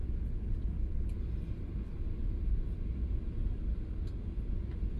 Berlin, Tegel Airport - landing
(binaural) landing at the Tegel airport. hum of the engines, the mics could't handle the pressure of the actual landing so there is some distortion. Crew welcoming the passengers to Berlin (this is always strange - they just arrived as well :). Plane circling on the runway, people unbuckling their belts, taking out hand luggage.